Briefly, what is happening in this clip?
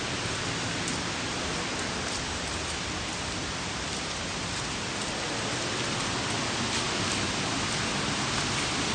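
Dunhinda Falls heard from the approach path.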